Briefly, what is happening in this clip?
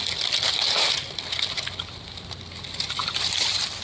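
Dry fallen leaves and grass rustling and crunching as a hand clears the leaf litter and pulls an aspen bolete from the soil. The rustle is faint and comes in short bursts.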